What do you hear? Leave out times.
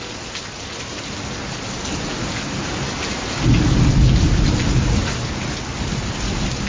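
Rain falling steadily in a thunderstorm.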